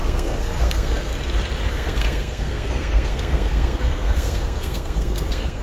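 Car in motion heard from inside the cabin: a steady low rumble with a faint even hiss above it.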